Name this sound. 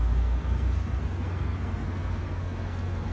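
ferry engine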